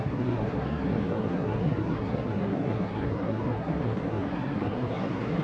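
Big ocean waves breaking: a steady, even wash of surf noise with no single crash standing out.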